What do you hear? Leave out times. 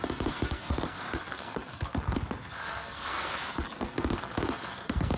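Fireworks display.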